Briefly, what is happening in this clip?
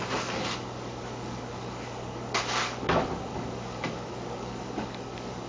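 Kitchen handling sounds: a few knocks from cabinet doors and dishes.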